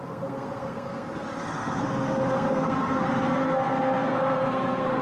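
Several outdoor warning sirens sounding a steady alert tone together, the nearest a 4/5-port Thunderbolt siren. The held tones swell louder between about one and a half and three and a half seconds in as the rotating siren turns past the microphone, then ease off.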